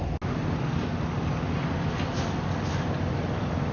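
Vehicle engine running with a steady low hum, broken by a brief cut-out about half a second in.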